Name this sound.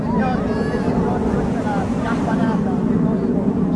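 jet aircraft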